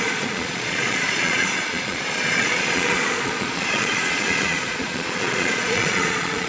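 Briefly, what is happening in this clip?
ЭП2К electric locomotive and its passenger coaches passing at speed.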